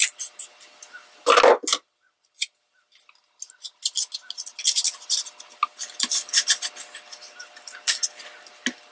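Scissors cutting scrapbook paper, the loudest snip about one and a half seconds in, followed by light rustling and tapping as the paper pieces are handled.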